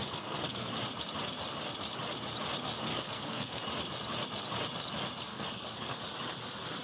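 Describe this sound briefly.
Old stationary diesel engine with a large flywheel, belt-driving a pulley, running steadily at an even, unchanging pace.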